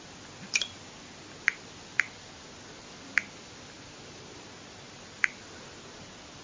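Five short, sharp clicks over near silence, the first a quick double, from a finger pressing and tapping an LG L40 smartphone while working through its settings menus.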